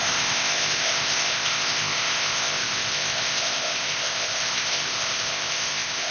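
Steady rainfall: an even hiss of drops pattering on leaves and branches.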